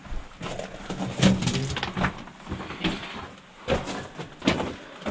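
Footsteps on loose rock and gravel, at a walking pace of roughly one step a second.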